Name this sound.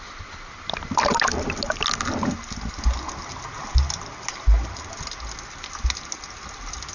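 underwater camera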